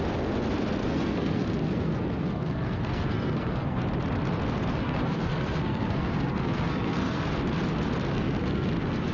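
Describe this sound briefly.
Steady wind noise from air rushing over a wing-mounted camera on a glider in flight.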